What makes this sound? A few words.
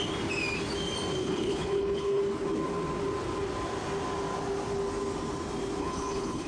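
train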